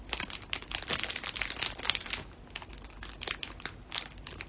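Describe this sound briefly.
Crinkly plastic wrapper of a melon pan crackling as it is handled close to the microphone. The crackling comes in two spells.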